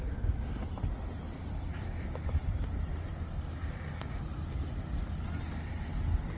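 A cricket chirping: short, high chirps at one steady pitch, about two a second and unevenly spaced, over a low steady rumble.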